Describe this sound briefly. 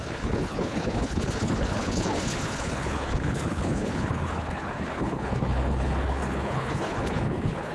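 City street traffic noise: a continuous rumble of passing motor vehicles.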